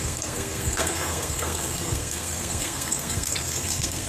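Breaded vegetable cutlets deep-frying in hot oil, being browned to golden: a steady sizzle with scattered small crackles.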